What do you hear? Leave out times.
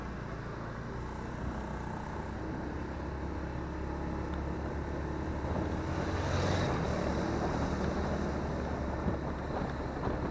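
Honda automatic scooter's engine running with a steady low hum as it rides along, with road and wind noise swelling a few times.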